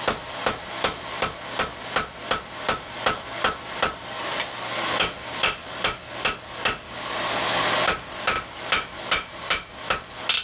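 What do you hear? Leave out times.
Hand hammer forging a hot bronze bar on a steel anvil.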